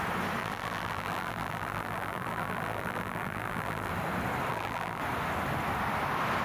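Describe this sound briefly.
Jet engines of a twin-engine wide-body airliner passing overhead, a steady rumble that swells and eases slowly.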